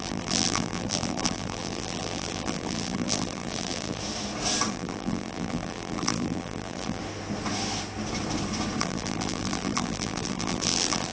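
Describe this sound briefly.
Printing machine running: a steady low motor hum and a high whine.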